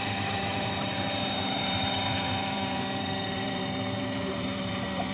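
Battery-electric radio-controlled helicopter flying low nearby: a steady whine from its motor and rotors, swelling briefly louder a few times as it manoeuvres.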